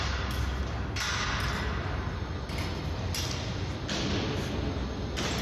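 Steady low hum in a large hall, with about six short rushing noises at irregular intervals.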